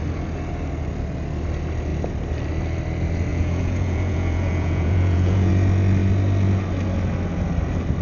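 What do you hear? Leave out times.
Dirt bike engine running as the bike is ridden along a dirt track. Its note swells and eases several times with the throttle.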